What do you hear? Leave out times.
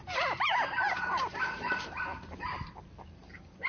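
Newborn puppies crying: many short, high-pitched wavering squeals one after another.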